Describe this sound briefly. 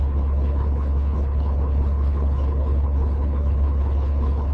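Vehicle engine idling: a steady low hum that holds unchanged in pitch and level.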